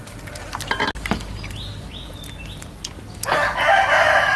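A rooster crowing once about three and a half seconds in, the loudest sound here, after three short high clucking calls. Underneath, soft clicks and a knock from a wooden spoon stirring a wet chili-pickled vegetable mix in a bowl.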